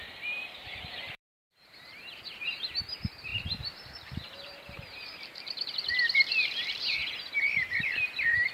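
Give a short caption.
Many songbirds singing at once, a dense overlapping mix of high chirps, trills and whistles, with a few soft low thumps.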